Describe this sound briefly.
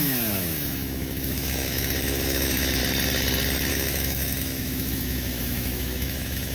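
Stihl MS 250 two-stroke chainsaw idling, revved up and straight back down in short bursts.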